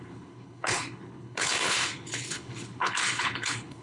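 A deck of tarot cards being shuffled by hand, in short bursts of cards rustling and slapping together, the longest about one and a half seconds in.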